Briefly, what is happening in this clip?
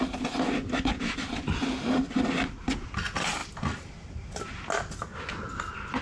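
Handling noise: a string of light clicks, knocks and rubs as a router is set down and a small plastic fitting is picked up and handled.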